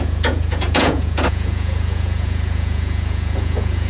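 Steam locomotive of a narrow-gauge train standing at a halt, heard from its cab: a steady low rumble with a fast flutter. A few short knocks and clicks come in the first second and a half, the loudest about a second in.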